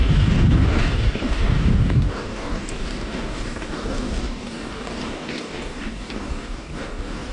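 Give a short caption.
Wind buffeting a mountain biker's action-camera microphone as the bike rolls along a dirt and rock trail, a loud low rumble over tyre noise.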